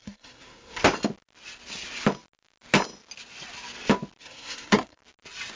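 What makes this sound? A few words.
metal knocking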